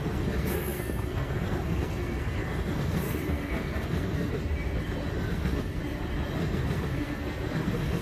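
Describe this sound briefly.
Tank cars of a freight oil train rolling past on the rails: a steady loud rumble of wheels on track with a rhythmic clickety-clack as the trucks go by. A few brief high-pitched flashes of wheel noise cut in.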